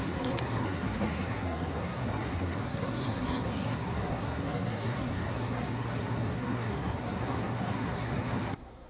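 Steady wind rumble on the microphone outdoors, with a few faint bird chirps a few seconds in; the rumble cuts off suddenly near the end.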